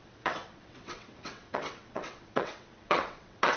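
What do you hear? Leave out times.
Kitchen knife chopping and mincing fresh pepperweed greens on a wooden cutting board.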